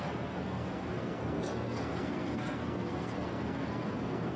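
Steady machinery drone with rushing, churning water as the Boeing Jetfoil's fire pump runs under test, discharging water at the hull. Two faint clicks come about two seconds in.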